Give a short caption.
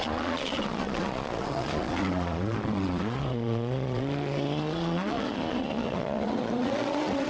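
Audi Quattro Group B rally car's turbocharged inline five-cylinder engine revving hard through the gears, its pitch climbing and dropping again and again.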